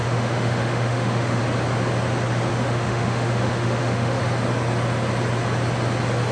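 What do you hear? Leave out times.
Steady mechanical hum of building ventilation: a constant low drone under an even hiss.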